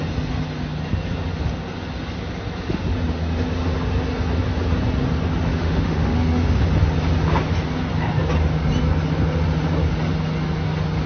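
Caterpillar 330D2 excavator's diesel engine running steadily under load as the machine works, with a few light knocks about two-thirds of the way through.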